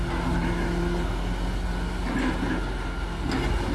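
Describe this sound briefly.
Grapple loader truck's engine running steadily while its hydraulic knuckleboom works the grapple over the logs.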